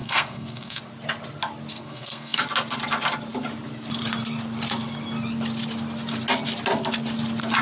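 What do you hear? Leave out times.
Small metal drill parts clinking and scraping as they are handled, in irregular short clicks, over a steady low hum.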